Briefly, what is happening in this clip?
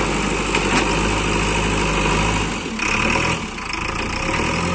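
JCB 3DX backhoe loader's diesel engine running while the front loader bucket digs and lifts earth.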